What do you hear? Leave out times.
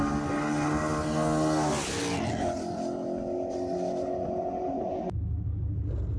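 Car engines running hard at full throttle as cars race on a highway.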